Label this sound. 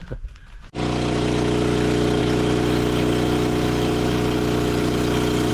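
sawmill engine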